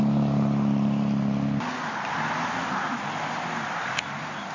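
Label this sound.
tractor engine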